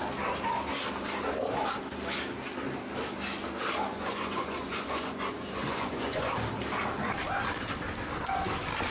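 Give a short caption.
Golden retrievers play-wrestling, with short barks, play vocalisations and panting, and scattered clicks.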